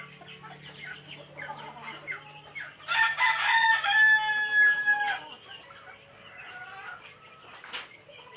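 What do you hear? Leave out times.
Roosters crowing.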